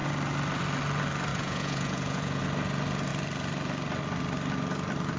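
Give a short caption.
Single-cylinder diesel engine of a two-wheel walking tractor running steadily under load as it hauls a trailer through sticky mud. Its note changes abruptly a few times.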